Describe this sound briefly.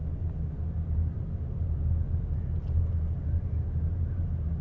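Car interior road noise while driving slowly: a steady low rumble of engine and tyres heard inside the cabin.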